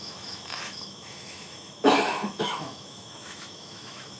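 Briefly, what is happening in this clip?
Night insects chirping steadily.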